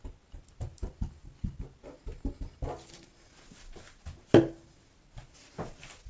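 Light handling sounds: a run of quick taps and squelches as polymer glue is squeezed from a plastic bottle and dabbed over foam, then one loud, short, sharp sound about four and a half seconds in.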